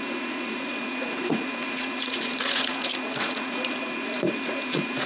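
Foil trading-card pack wrapper crinkling and being torn open from about two seconds in, with a few sharp taps as cards and packs are set down on the tabletop, about a second in and twice near the end. A steady hum runs underneath.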